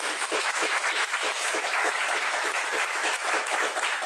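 Audience applauding: many pairs of hands clapping at once, dense and steady.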